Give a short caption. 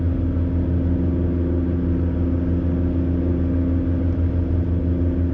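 Piston engines and propellers of a light twin-engine airplane, heard inside the cabin as a loud, steady drone that holds the same pitch throughout.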